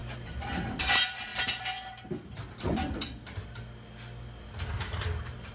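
Metal clanking and clinking of a floor jack and jack stand as a pickup truck is let down onto its wheels, with a short squeak during the loudest clatter about a second in.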